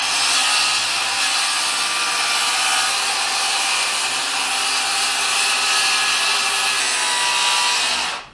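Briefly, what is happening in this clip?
Cordless circular saw ripping a long wooden board lengthwise.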